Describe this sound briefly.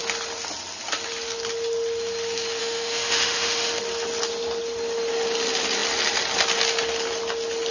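Bissell upright vacuum cleaner running with a steady high whine over carpet. The small plastic bits and fluff it sucks up crackle and click through the nozzle.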